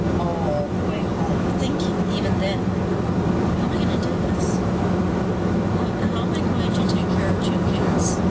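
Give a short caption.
Steady road, tyre and engine noise inside the cabin of a 2011 VW Tiguan cruising at highway speed, with a constant low hum.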